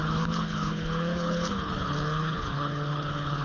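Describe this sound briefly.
Snowmobile engine running at trail speed.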